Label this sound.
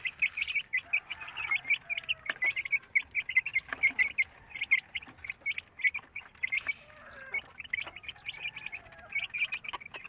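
chick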